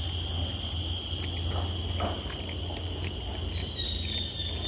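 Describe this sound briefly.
A steady, high-pitched insect chorus of several continuous droning tones.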